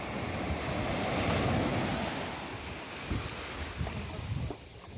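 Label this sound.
ocean waves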